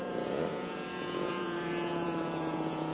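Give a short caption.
Radio-controlled model warplane's motor and propeller running in flight.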